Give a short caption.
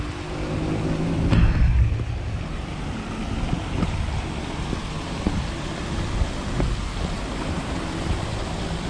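Steady rumble and wind noise of a moving vehicle.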